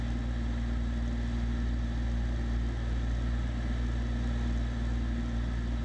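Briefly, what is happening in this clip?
Cessna TU-206D's turbocharged piston engine and propeller droning steadily in flight, heard inside the cabin, with a constant pitch and no change in power.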